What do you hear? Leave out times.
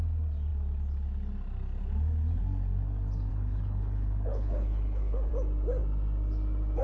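Compact wheel loader's diesel engine running close by, its speed rising and falling as the loader lifts and carries straw bales.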